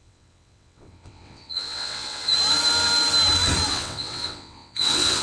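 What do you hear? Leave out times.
Cordless drill running with a number 22 bit, drilling the knob hole in a bifold closet door.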